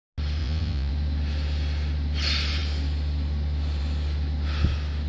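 Diesel engine of a semi truck idling, a steady low hum heard inside the sleeper cab. A brief hiss comes a couple of seconds in, and a single thump near the end.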